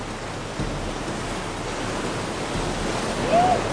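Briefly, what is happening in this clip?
Ocean swell surging and washing over shoreline rocks, a steady rushing noise.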